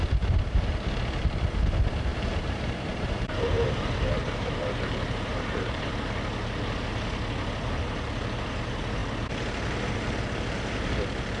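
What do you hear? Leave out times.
Steady rumble of heavy vehicles and equipment engines running.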